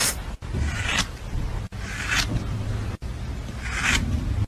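Scissors snipping through a dog's long fur: four faint, crisp swishing cuts spread over a few seconds.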